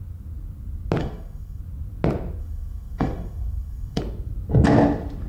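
Slow, heavy footsteps walking away, four steps about a second apart, then a louder thud about a second after the last. Faint high wavering tones come in near the end.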